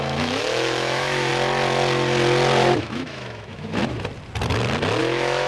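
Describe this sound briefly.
Formula Offroad buggy engine revving hard, climbing in pitch and held at high revs with small surges as the throttle is worked.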